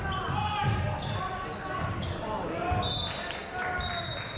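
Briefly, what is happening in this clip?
Basketball being dribbled on a hardwood court during a game.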